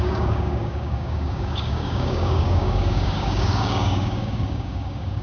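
Steady low rumble with a rushing noise that builds and fades over a few seconds, like a vehicle going by, and a single click about one and a half seconds in.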